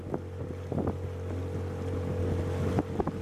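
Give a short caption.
A boat's motor running at a steady hum, with water splashing against the hull and wind buffeting the microphone.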